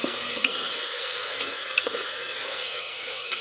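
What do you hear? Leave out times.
Soaked chana dal and diced potato sizzling in hot oil in a pressure cooker, stirred with a metal ladle that scrapes and clicks against the pot.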